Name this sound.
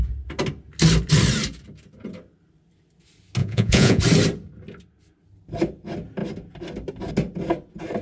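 cordless drill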